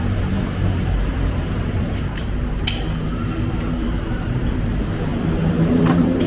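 Busy city street traffic: vehicle engines running with a steady low rumble, with a few sharp clicks, growing louder near the end.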